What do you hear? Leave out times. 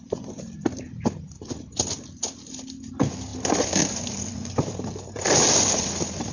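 Footsteps and rustling in dry fallen oil palm fronds and undergrowth.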